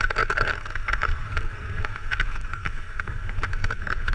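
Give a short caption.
Mountain bike ride heard from a helmet-mounted camera: continuous rapid rattling and clatter as the bike runs over a rough, stony trail, over a steady rumble of wind on the microphone.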